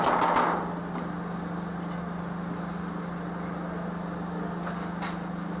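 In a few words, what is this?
scraping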